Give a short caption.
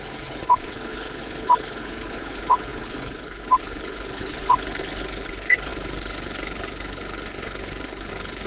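Film projector running with a steady rattle, as an old film-leader countdown effect.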